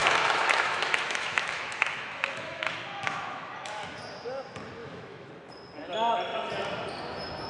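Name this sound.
basketball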